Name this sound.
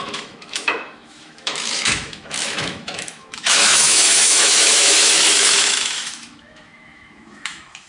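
power tool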